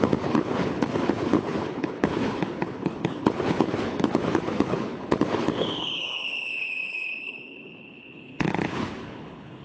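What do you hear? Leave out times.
Rongshine TKB390 1.2-inch 138-shot fireworks cake firing in rapid succession: a dense run of launches and crackling bursts, with four whistles that fall in pitch, three in quick succession and a fourth later.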